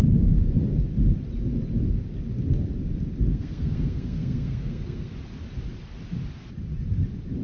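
Thunderstorm: a continuous, uneven low rumble of thunder with rain, and a brighter rain hiss that comes in about three and a half seconds in and drops away about three seconds later.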